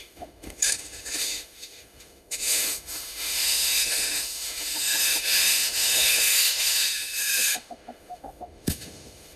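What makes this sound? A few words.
rooster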